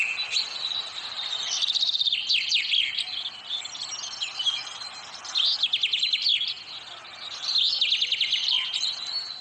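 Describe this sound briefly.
Birds chirping and singing.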